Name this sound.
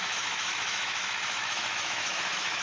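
diesel engine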